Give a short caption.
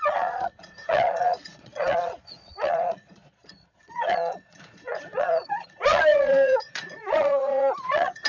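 Beagles barking and howling in a dog box.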